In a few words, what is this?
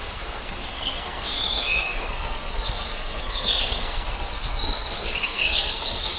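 songbird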